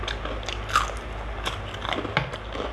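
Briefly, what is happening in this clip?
Close-up eating sounds: chewing and crunching of crispy okoy, with small clicks of a spoon against a glass bowl, over a steady low hum.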